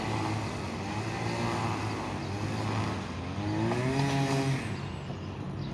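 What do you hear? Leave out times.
An engine drone with a wavering pitch.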